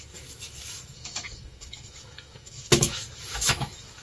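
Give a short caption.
Handling noise from a small folding knife with a brass handle and steel blade: scattered sharp clicks, taps and knocks as it is closed and set down on a stainless-steel kitchen scale and the scale is handled.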